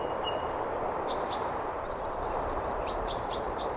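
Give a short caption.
Several songbirds chirping.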